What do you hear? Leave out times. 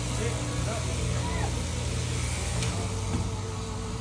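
Sheep-shearing handpiece on an overhead-drive shearing plant running with a steady motor hum and hiss as it cuts the last of a ram's fleece.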